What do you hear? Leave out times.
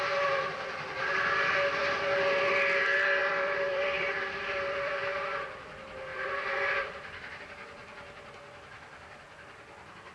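Steam whistle of ex-South Australian Railways 4-8-4 locomotive 520 sounding a chord of several notes in a run of blasts.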